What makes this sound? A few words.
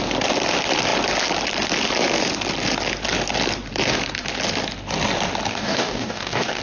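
crinkling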